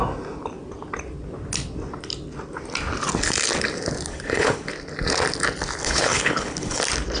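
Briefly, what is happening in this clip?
Close-miked biting and chewing of pan-fried chicken tails eaten by hand.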